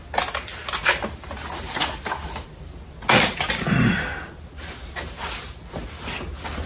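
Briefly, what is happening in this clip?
Irregular clicks, taps and knocks of hand tools working at a stuck motorcycle part pressed into a bakelite grommet, as it is forced out.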